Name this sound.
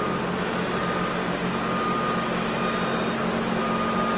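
reversing alarm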